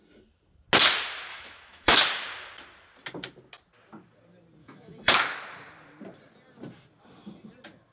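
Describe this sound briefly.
Five rifle shots fired on a range firing line, spaced unevenly.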